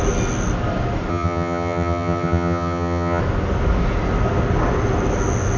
Sound effects > Vehicles
Airplane fly-over from a residential home near the airport.